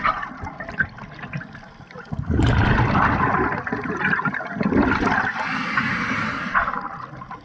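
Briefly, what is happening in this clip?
A scuba diver's breathing through a regulator underwater.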